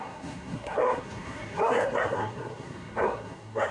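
A dog barking repeatedly, about once a second.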